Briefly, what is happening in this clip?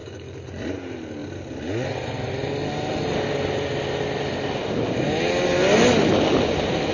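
Snowmobile engine under throttle.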